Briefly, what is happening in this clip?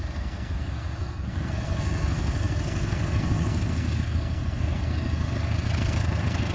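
CC 201 diesel-electric locomotive's engine running hard under power as it pulls away with its train, growing steadily louder as it approaches and passes.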